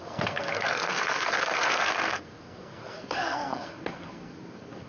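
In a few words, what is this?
tennis match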